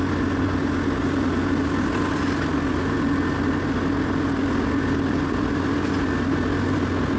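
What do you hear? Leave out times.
Diesel engine of a crawler-mounted rotary piling rig running steadily as its kelly bar is lowered into a bored pile hole.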